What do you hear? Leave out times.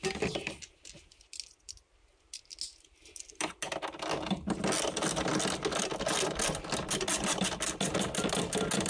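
Ratchet wrench clicking in quick runs as the seat belt anchor bolts are turned out, with scattered metal clinks and rattles of the belt hardware.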